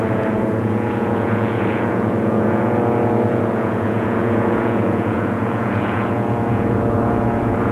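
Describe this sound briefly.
Several Volkswagen air-cooled flat-four engined gyroplanes flying, most of them straight-piped, their engines and propellers droning together steadily. Their notes sit at slightly different pitches that slowly drift against each other.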